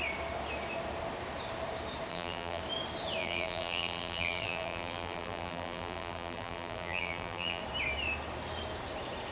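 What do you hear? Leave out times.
Songbirds singing and calling.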